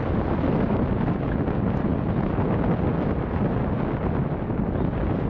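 Loud, steady wind buffeting on the microphone aboard a small sailing yacht under sail, mixed with the rush of water along the hull.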